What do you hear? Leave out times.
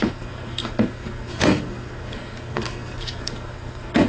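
A beagle gnawing a bone: irregular sharp cracks and clicks of teeth on bone, coming in clusters.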